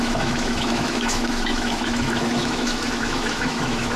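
Chicken in green masala paste simmering in a large aluminium pot, a steady bubbling and crackling, with a steady low hum underneath.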